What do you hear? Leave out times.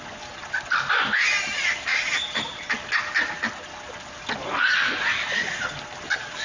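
Steady trickle of running water with a few sharp clicks.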